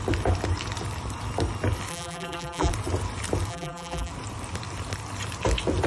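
Eggs sizzling in a small frying pan as they scramble, with a wooden spatula scraping and knocking against the pan at irregular moments as it breaks them up.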